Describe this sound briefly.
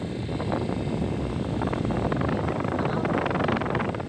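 Loud, rushing wind buffeting the phone's microphone, mixed with the running noise of a moving vehicle.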